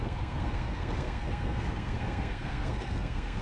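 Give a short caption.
Steady rush of wind over the microphone of a camera riding on a road bicycle at about 35 to 40 km/h, mixed with road noise.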